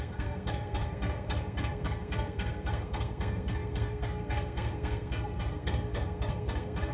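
National 2DM two-cylinder diesel engine of a narrowboat running steadily at a slow, even beat of about five strokes a second, echoing inside a canal tunnel.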